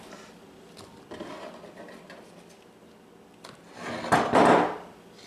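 Kitchenware shifted on a wooden cutting board: faint handling noise, then one short, loud scrape about four seconds in, the sound of the glass mixing bowl being slid aside.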